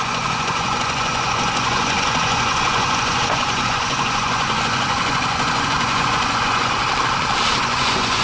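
Homemade guitar pickup winder's electric motor running steadily at full speed, spinning its shaft and wooden bobbin holder.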